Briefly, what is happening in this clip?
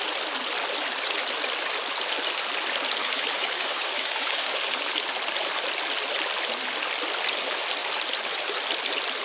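Running water rushing steadily, like a stream.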